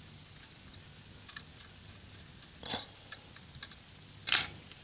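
Rosin flux and molten solder sizzling in a few short crackling spits on a twisted copper-wire splice heated by a soldering gun, the strongest about three and four and a half seconds in, over a faint steady low hum.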